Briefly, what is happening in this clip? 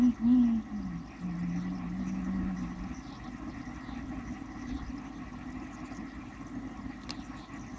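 Aquarium air pump running with a steady low hum while feeding air through an airline tube into a bowl of water.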